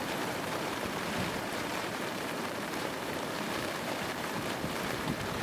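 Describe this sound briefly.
Floodwater rushing and churning in a swollen river, mixed with falling rain: a steady, even noise throughout.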